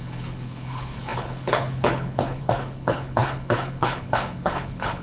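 A six-week-old kitten scratching in cat litter to bury his waste, about a dozen quick rhythmic strokes, roughly three a second, that stop a little before the end.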